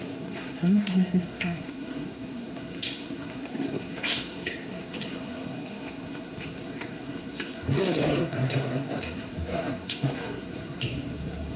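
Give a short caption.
Close-up biting and chewing of corn on the cob, heard as scattered small crunchy clicks.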